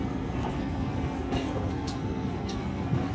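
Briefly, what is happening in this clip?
Steady low rumbling background noise with a faint steady hum, broken by a few short light clicks and knocks.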